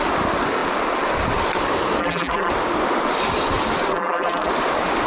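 Steady rushing of a shallow river flowing over a stony riffle, with a single brief click about one and a half seconds in.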